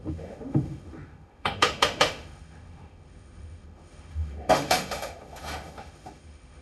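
A serving ladle knocks against the rim of a large aluminium stockpot while soup is dished into a bowl. The clinks come in two quick runs, about four sharp strikes about one and a half seconds in and several more about four and a half seconds in.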